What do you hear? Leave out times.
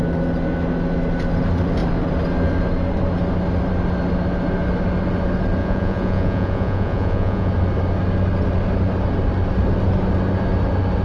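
Cummins LTA10 inline-six diesel of a Dennis Dragon double-decker bus, heard from inside the passenger cabin, running steadily under way over road noise.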